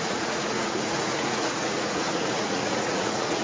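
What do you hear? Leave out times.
Muddy floodwater from a swollen stream rushing and churning over rocks, a steady loud rush of water.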